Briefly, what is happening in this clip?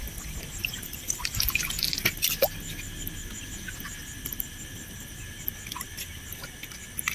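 Night insect chorus, crickets trilling steadily on several high pitches, with a few sharp clicks.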